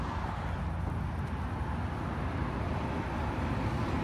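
Steady low rumble of road traffic, with a faint steady high tone coming in near the end.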